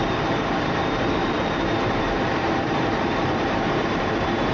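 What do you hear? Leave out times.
Steady cockpit noise inside an F-16 fighter jet in flight: a constant rush of air and engine, with a faint steady high whine above it.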